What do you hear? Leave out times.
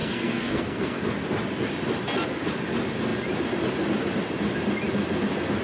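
Covered hopper cars of a freight train rolling steadily past, their wheels clacking over the rail joints, with a few brief high screeches from the wheels.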